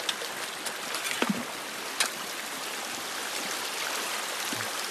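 Shallow creek running over stones and gravel: a steady rush of flowing water, with a couple of faint clicks about a second and a half and two seconds in.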